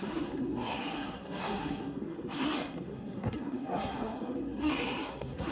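Quick, heavy breathing through a firefighter's SCBA face mask and regulator, roughly one noisy breath a second with a short pause about halfway, breathing hard from the exertion of a long stair climb.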